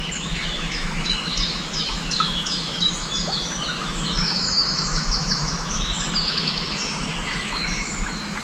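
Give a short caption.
Several songbirds singing at once, a faint, busy chorus of overlapping chirps and trills.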